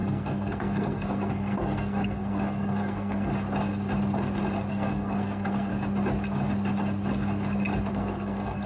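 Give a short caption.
Front-loading washing machine in its wash cycle: a steady motor hum under the churning and sloshing of wet clothes tumbling in the drum, with scattered light ticks.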